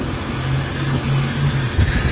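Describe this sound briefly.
Shop vac running steadily, its hose nozzle sucking along car floor carpet. The tone of the suction shifts several times.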